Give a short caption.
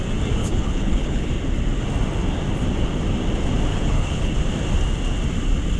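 Wind rushing over an action camera's microphone in paragliding flight: a loud, steady rumble.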